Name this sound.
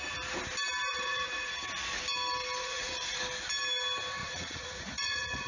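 steam locomotive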